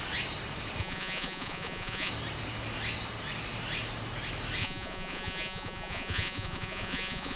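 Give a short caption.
Cicadas singing.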